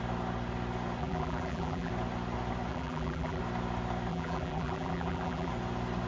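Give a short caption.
Aquarium pump running with a steady, even hum, under the hiss of air bubbling up through the tank water.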